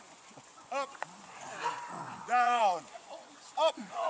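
Men groaning with strain while holding push-ups on one leg: a short groan about a second in, a longer drawn-out one around the middle, and another short one near the end.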